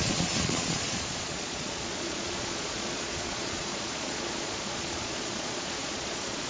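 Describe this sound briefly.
Waterfall pouring down rock: a steady rushing hiss.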